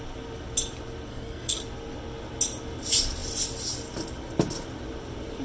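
Steel balls being dispensed one at a time into the plastic cuvettes of a Stago Start 4 coagulation analyzer: sharp metallic clicks about once a second, four times, then a short run of clinks and a dull knock near the end.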